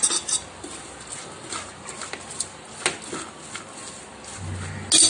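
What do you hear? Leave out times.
Metal spoon stirring shredded cabbage and carrot in a stainless steel bowl, scraping and clinking against the bowl, with a few sharper clanks.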